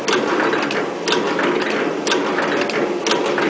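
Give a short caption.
SKY-201A automatic rope tipping machine running, a steady mechanical clatter with sharp clicks repeating in an even rhythm as it cycles through tipping the cord.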